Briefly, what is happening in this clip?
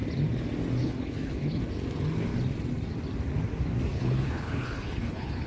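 Motorbike engines passing close by on a street, their pitch rising and falling as they ride past, over steady traffic noise.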